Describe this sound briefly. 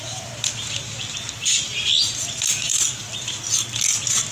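A fish being cut up on a boti, a curved blade fixed upright on a stand, over a plastic sheet: scattered knocks, scrapes and crinkles of plastic.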